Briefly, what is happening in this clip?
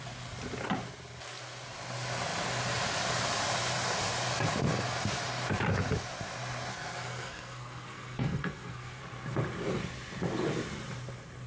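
Curry vegetables frying in a pan.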